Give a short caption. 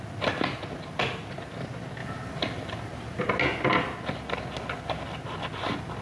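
Small cardboard product box being opened by hand.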